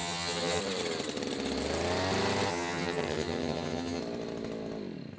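Small 4-horsepower two-stroke outboard motor with a weed-eater-style engine, running with its propeller out of the water, revved up and down twice, then winding down and cutting off near the end.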